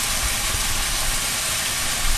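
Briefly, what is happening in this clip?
Bone-in pork chops sizzling in butter and sherry wine in a cast-iron skillet: a steady frying hiss with light crackling.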